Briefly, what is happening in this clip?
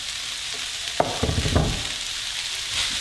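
Diced red onions and garlic sizzling in a hot cast-iron skillet, a steady hiss throughout.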